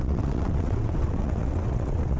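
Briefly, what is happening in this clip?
Steady, loud wind rushing over the microphone of a BMW C-Evolution electric scooter riding at about 85 km/h, with no engine note beneath it because the scooter is electric.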